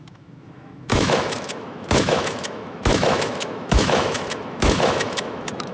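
Mossberg 500A 12-gauge pump-action shotgun fired five times, about a second apart, each shot trailing off in an echo. Between shots and after the last one there are clacks of the pump action being worked.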